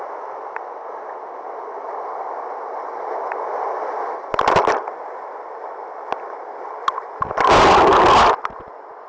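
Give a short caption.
Whitewater rushing steadily as a kayak runs rapids.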